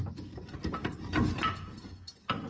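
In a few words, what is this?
tools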